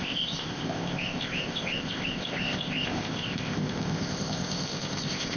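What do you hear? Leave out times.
Songbirds singing.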